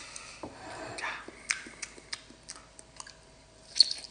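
Close-miked mouth sounds of biting into and chewing a piece of pan-fried, soy-marinated beef short rib, with small wet clicks throughout and one sharper click about four seconds in.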